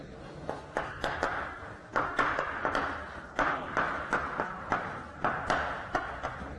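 Chalk writing on a blackboard: a string of sharp taps as the chalk strikes the board, with scratchy strokes between them, starting about half a second in.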